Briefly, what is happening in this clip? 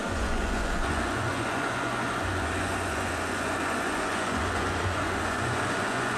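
Robot vacuum cleaner running: a steady whir of its suction motor and brushes, with a faint higher whine.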